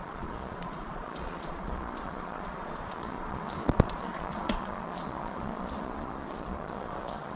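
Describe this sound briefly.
Outdoor ambience.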